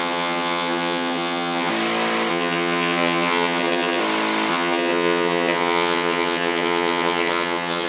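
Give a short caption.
Electric hammer drill running and hammering into concrete with a steady buzzing clatter.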